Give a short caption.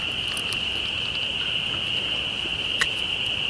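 A steady high-pitched animal chorus carries on throughout.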